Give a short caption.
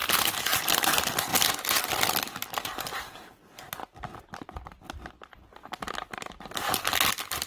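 Plastic sweet wrapper of a Haribo Trekdrop liquorice bag crinkling as it is handled.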